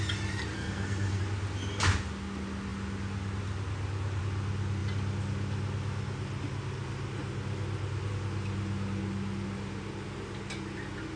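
A metal canning lid clicks sharply as it is set down on a glass jar from a magnetic lid lifter, about two seconds in, with two fainter clicks near the end. A steady low hum runs underneath.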